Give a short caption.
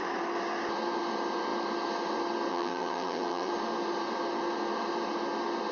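Loud, steady mechanical drone with a constant hum, like engines or equipment idling at an emergency scene. Its tone shifts abruptly a few times.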